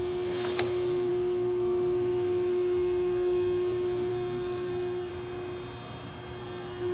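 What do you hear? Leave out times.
Horizontal bending machine running with a steady electric hum.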